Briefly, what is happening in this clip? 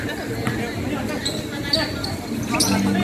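Basketball bouncing on a hard court as it is dribbled and played, in irregular thumps, over players' and onlookers' voices.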